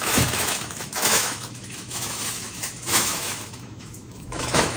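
Plastic packaging rustling and crinkling in several short bursts, as items are handled and a bag is rummaged through.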